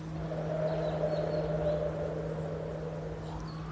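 A person's long, slow breath close to the microphone, lasting about three seconds, taken during a guided breathing exercise. A low steady hum runs underneath.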